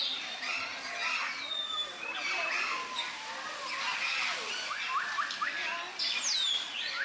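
Many small birds chirping and twittering at once: a dense chorus of short overlapping calls and quick falling whistles.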